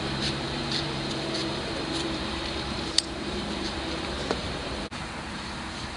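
Distant motor traffic with a steady low engine drone, which fades out about four seconds in.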